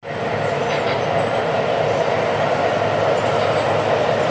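Two-rail O scale model train running on the layout, a steady even sound. The audio drops out completely for a moment just after the start.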